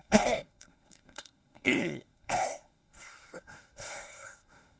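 A man coughing and clearing his throat in several short hacking bursts, with fainter throaty sounds after about three seconds.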